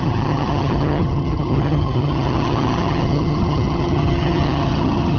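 Yamaha two-stroke motorcycle engine running steadily at part throttle under way, with wind on the microphone. Its carburettor mid-range is tuned so it runs smooth and clean, like a fuel-injected engine.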